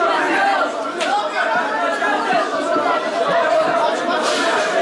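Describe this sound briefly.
Crowd chatter: many voices talking over one another at once, steady, with no single speaker standing out.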